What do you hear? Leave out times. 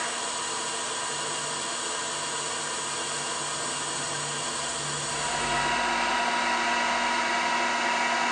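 Hair dryer's fan motor running steadily at full speed with the heat off, working as a fume extractor that sucks air through a hose and funnel.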